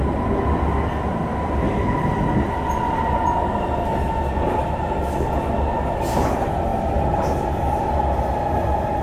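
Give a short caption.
Inside a moving SMRT C151 metro train: steady running noise of the wheels on the track and the car body, with a high whine over it that drifts slowly lower in pitch.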